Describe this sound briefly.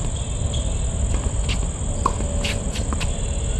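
Tennis balls struck by rackets in rallies.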